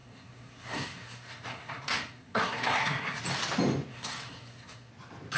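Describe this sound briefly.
Drawers of a metal rolling tool chest sliding open and shut and metal tools rattling inside them as someone rummages through them, in several separate bursts with quiet gaps between.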